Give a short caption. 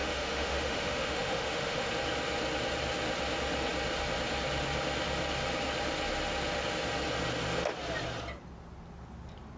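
Wood lathe spinning a wood ring on a pen mandrel while a paper towel is pressed against it to rub in friction polish: a steady rubbing hiss over the motor's whine.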